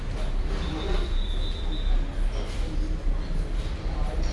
Tanger, Cafe Paris
inside the cafe Paris